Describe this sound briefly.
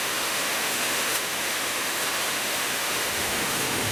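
Steady hiss of rain and small ice pellets falling.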